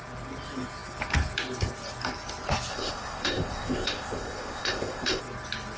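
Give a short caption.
Plastic clicks and taps of a Transformers Dark of the Moon Starscream action figure being handled and posed by hand.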